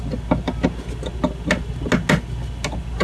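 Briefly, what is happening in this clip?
Scattered light clicks and taps, about a dozen at uneven intervals, from hands handling wires and small parts at an inverter's control terminals, over a faint steady low hum.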